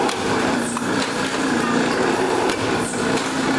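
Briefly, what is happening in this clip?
Automatic PVC pipe drilling machine running: the drill bit cuts through the plastic pipe wall in a steady grinding run.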